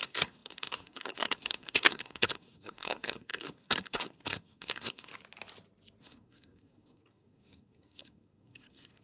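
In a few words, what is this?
plastic bag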